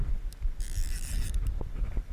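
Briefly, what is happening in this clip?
Three short rattling buzzes of a click-pawl fly reel as line is pulled off it.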